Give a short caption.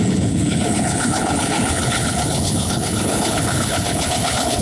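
A passenger train running steadily along the track.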